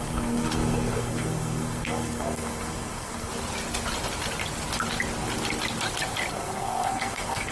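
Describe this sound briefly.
Red-capped parrot bathing in a shallow bird bath: faint, scattered splashes and drips of water as it dips and fluffs its feathers.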